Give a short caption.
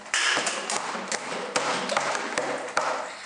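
Shammy cloths rubbed and scrubbed across an ironing board to wipe up a spilled drink, with small knocks and taps among the rubbing.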